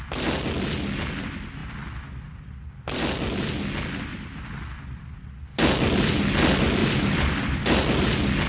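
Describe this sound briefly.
Heavy booming hits, each ringing out.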